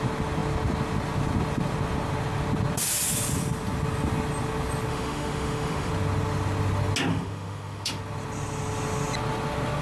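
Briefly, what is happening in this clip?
Service truck's hydraulic end-gate liftgate lowering its steel platform to the ground, over the steady hum of the truck's Caterpillar 3126 diesel running.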